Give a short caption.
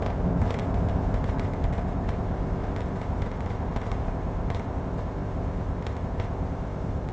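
Bus riding along, heard on board: a steady low engine and road rumble with frequent small rattles and creaks from the bus body.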